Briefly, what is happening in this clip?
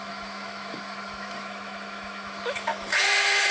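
Metal lathe cutting a metal workpiece with a parting tool.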